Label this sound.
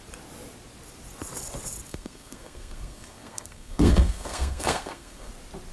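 handling noise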